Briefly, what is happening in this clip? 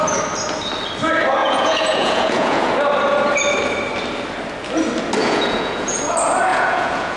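Basketball bouncing on a sports-hall court during live play, under steady indistinct voices, all echoing in the large hall.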